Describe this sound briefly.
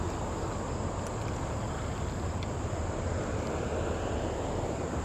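Steady outdoor ambience: a low wind rumble on the microphone under a continuous high-pitched drone of insects such as crickets.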